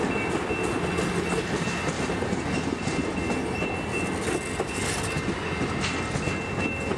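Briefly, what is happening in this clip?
Passenger train's horn sounding six separate blasts of varying length on approach to a grade crossing, with a crossing signal's bell ringing steadily underneath.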